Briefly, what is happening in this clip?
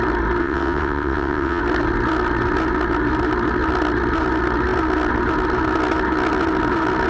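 Small two-stroke moped engine running steadily, heard from on board the moving moped.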